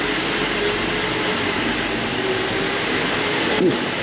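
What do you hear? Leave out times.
Lifted Jeep on 37-inch tyres creeping through a narrow rock mine tunnel: a steady engine and tyre rumble.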